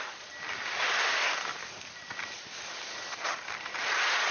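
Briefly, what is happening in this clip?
Skis scraping and hissing over groomed snow on a downhill run.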